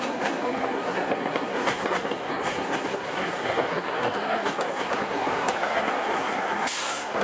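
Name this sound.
train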